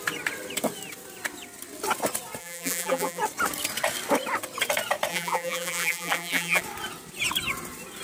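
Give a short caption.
Parrot-beak Aseel chickens clucking faintly in short, scattered calls, among frequent small clicks and taps.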